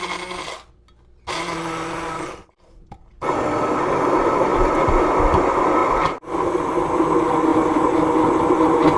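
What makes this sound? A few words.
immersion blender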